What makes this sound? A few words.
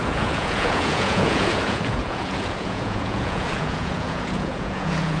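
water slide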